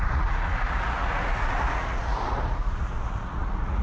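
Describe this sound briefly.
A vehicle passes.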